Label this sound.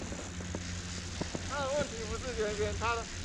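voice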